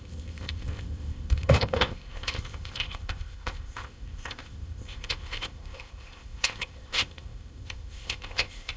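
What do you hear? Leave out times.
Irregular clicks and knocks of plastic and metal parts being handled in an engine bay as the diesel fuel filter unit is unclipped and lifted off its bracket.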